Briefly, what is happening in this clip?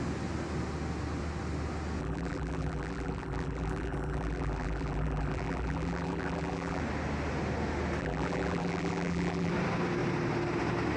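Passenger train coaches passing along the station track: a steady rolling rumble with a low engine hum.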